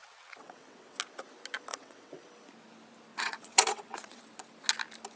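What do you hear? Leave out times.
Small knife blade whittling a poplar lure body, with sparse short scraping cuts.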